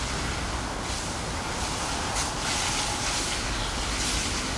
lisbon, av. da liberdade - workers cleaning street
workers cleaning street and walkways with water at night.
Lisbon, Portugal